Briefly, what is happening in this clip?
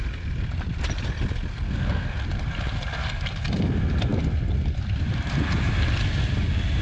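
VW T3 Syncro van's engine running as it crawls over a rocky gravel track, with stones crackling under the tyres; it grows louder as the van comes closer.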